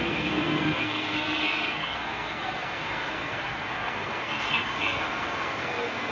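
Steady noisy background din, with a low rumble that eases after about a second and a half and short high-pitched tones about a second in and again about four seconds in.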